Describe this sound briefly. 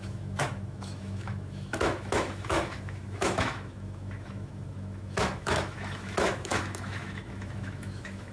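Irregular sharp taps and knocks of hard objects, often in quick clusters of several in a row, over a steady low hum.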